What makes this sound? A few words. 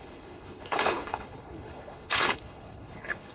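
knocks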